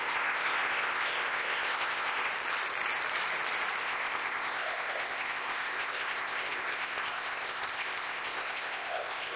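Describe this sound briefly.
Audience applauding steadily for nearly half a minute.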